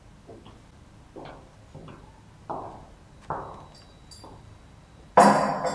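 Footsteps on a hard floor, about one step every three-quarters of a second. About five and a half seconds in comes a louder clink with a brief ringing, as of a ceramic mug set down on a wooden table, mixed with a short rustle.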